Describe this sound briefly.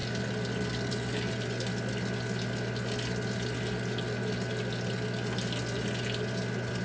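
Maytag top-load washing machine filling: a stream of water pours steadily from the fill inlet into the tub onto wet cloths. A steady low hum runs underneath.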